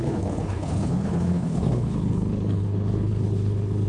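Turbocharged Nissan 370Z's V6 engine running. The revs waver for about the first two seconds, then settle into a steady idle. The exhaust has a bad leak at its worn downpipe gaskets.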